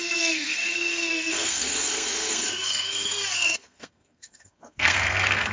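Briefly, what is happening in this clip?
Small power tools working plywood in quick succession: a rotary tool with a cut-off disc and a cordless drill spinning a wooden wheel against sandpaper, each a steady whine at a different pitch that sags briefly under load.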